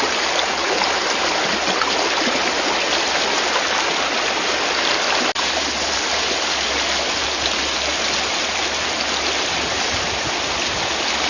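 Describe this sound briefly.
Steady rush of flowing river water.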